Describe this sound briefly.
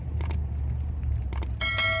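Handling noises while a seatbelt silencer is fitted onto a Jeep's seatbelt: a few sharp clicks.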